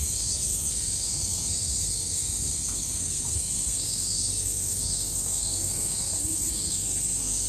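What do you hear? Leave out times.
Cicadas buzzing in a steady high-pitched summer chorus.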